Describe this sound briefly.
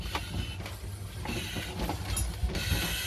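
Firefighter in breathing apparatus crawling through a narrow plywood passage: gear knocking and scraping against the boards and metal bars.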